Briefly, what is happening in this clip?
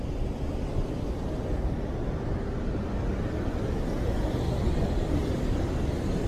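Niagara Falls pouring: a loud, steady rush of falling water, heaviest in the low end.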